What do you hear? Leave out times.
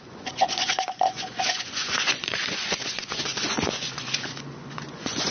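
A small plastic geocache container being opened by hand: the ribbed screw cap scraping and clicking.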